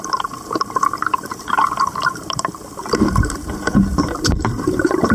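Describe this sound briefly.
Water heard through an underwater camera's housing.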